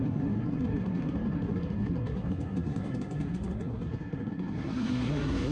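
Yamaha YZ250 single-cylinder two-stroke motocross engine, running steadily at light throttle and then opened up about four and a half seconds in. It gets louder and revs with a rising, wavering pitch as the bike pulls onto the track.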